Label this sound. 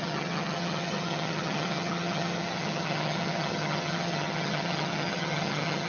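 tractor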